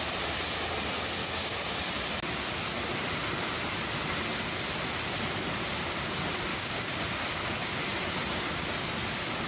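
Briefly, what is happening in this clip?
Steady rushing of falling water from a rainforest waterfall in monsoon flow.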